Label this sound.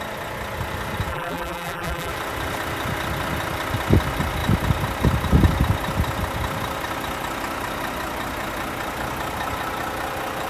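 truck engine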